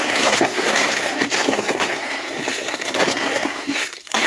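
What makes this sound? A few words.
plastic packaging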